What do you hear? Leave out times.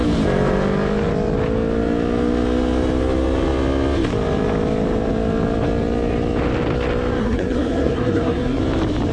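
Yamaha YZF-R3's parallel-twin engine accelerating through the gears. Its pitch climbs.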